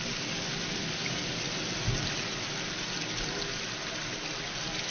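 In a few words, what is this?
water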